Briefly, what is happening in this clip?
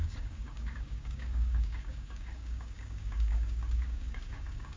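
Treadle spinning wheel running as fibre is spun: a continuous patter of light clicks and ticks from the wheel's moving parts over a low, uneven rumble.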